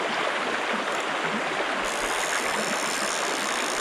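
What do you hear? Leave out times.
Shallow river flowing over a stony riffle: a steady, even rush of water.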